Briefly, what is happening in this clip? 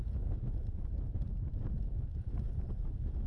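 Wind rushing over the microphone of a camera on a road bike moving at speed: a loud, steady low rumble.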